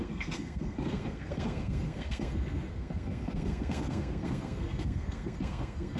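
Train running through the station, a steady rumble with wheels clicking over rail joints.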